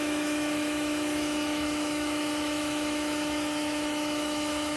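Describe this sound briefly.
Hydraulic power unit of a vertical clothing baler running with a steady hum.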